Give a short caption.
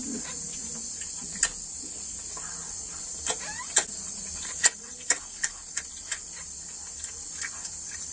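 Steady high chirring of insects, with scattered sharp clicks and wet smacks from a mother dog licking and cleaning her newborn puppies.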